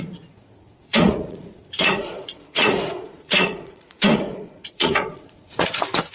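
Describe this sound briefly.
Hammer blows on a rusted, partly cut-through nut on a leaf spring shackle bolt, knocking off the half of the nut that the cut did not quite separate. A few lighter taps come first.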